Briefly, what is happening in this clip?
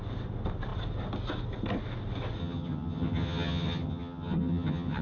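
Cardboard box being opened by hand.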